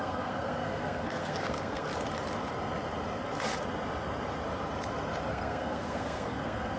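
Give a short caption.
A camp stove burning steadily under the cook pot, with a few sharp crackles and clicks.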